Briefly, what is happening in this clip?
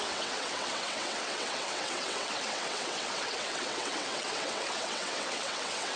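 Steady rushing of a flowing stream.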